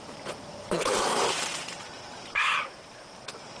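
A man's two harsh, breathy exhales after swallowing a swig of strong corn liquor: a longer one about a second in and a short one near the middle.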